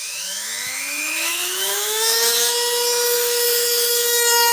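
Dremel-type rotary tool with a cutting disc spinning up to full speed: its whine rises over the first two seconds, then holds steady. From about two seconds in a harsh hiss joins as the disc grinds a groove through a ball bearing rusted fast onto the wheel's steel axle.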